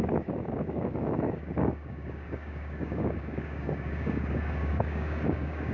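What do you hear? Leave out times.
Speedboat outboard motor running steadily under way, a constant low drone, with gusty wind buffeting the microphone.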